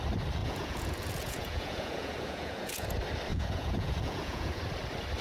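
Small waves washing onto a pebble lakeshore, with wind gusting on the microphone as low rumbles. A couple of sharp clicks about two and a half seconds in.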